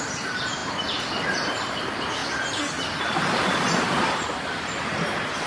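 Many short, high bird chirps over a steady, even rushing noise.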